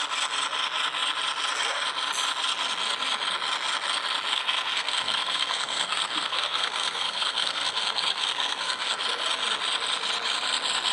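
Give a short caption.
Model train hopper cars rolling past close by, their wheels rattling and clicking rapidly over the track.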